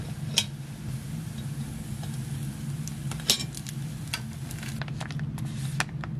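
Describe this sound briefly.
Arancini deep-frying in oil: a steady sizzle over a low hum, with a few sharp pops.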